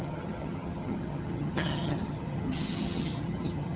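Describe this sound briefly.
Inside a Queensland Rail electric suburban train carriage: a steady low rumble.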